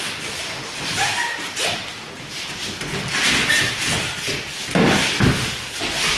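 Bare feet shuffling and cotton training uniforms rustling on foam mats. About four and a half seconds in comes a loud thud, then a smaller one just after, as the attacking partner is brought down onto knees and hands in an aikido ikkyo takedown.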